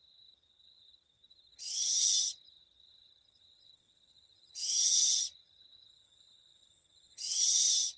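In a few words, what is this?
barn owl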